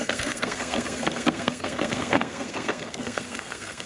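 Mountain bike clattering down a rocky trail: tyres crunching over stones and the bike rattling with many irregular knocks, over a steady rush of wind and tyre noise.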